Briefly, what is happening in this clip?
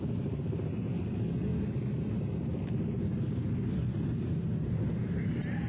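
Flat-track racing motorcycles' engines running, a loud, steady drone with no break.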